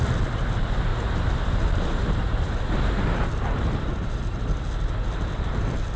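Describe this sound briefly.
Heavy wind rush on a camera riding a moving motorcycle at road speed.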